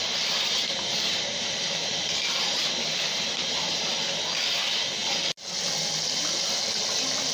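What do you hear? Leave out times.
A pot of tomato-based jollof stock boiling hard, with a steady bubbling hiss. A spoon stirring it scrapes and knocks against the pot now and then.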